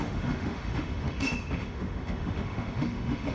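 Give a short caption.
Two coupled ES1 Lastochka (Siemens Desiro RUS) electric multiple units passing close by: a steady, loud rumble of wheels on rails.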